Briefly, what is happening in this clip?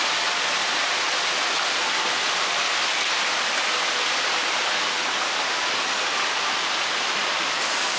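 Steady, even rushing noise throughout.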